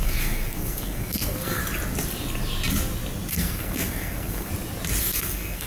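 Soft eating sounds: wet rice and egg curry squished and mixed by hand on a steel plate, with scattered light clicks.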